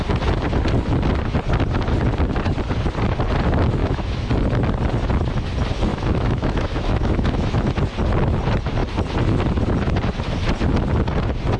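Strong wind buffeting the microphone over the steady low rumble of a moving passenger train.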